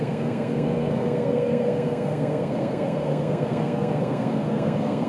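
Engine of a Zephir LOK 20.300 road-rail shunter running steadily as it moves a railway coach, a constant low hum.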